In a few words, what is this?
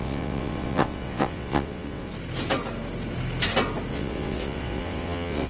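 door latch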